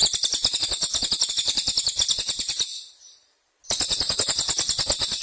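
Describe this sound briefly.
Brown cililin singing harsh, sharp, rapid-fire phrases.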